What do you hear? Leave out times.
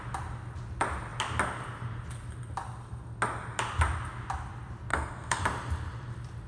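Multi-ball table tennis drill.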